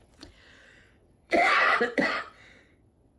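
A woman coughing: a faint breath, then a harsh cough about a second in, in two quick bursts.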